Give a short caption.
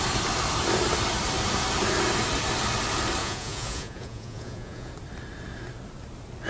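Water rushing and hissing out through the well pressure tank's drain valve into a garden hose while the pump refills the system.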